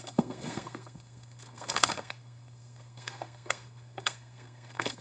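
A folded sheet of paper being unfolded and handled: light crinkling rustle with a series of sharp paper crackles, the busiest patch about two seconds in and single crackles after.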